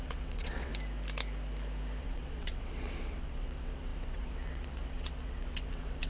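Small plastic model-kit parts clicking and tapping together as they are handled and test-fitted. The light clicks are scattered: a cluster in the first second and a half, then a few more further on. A steady low electrical hum runs underneath.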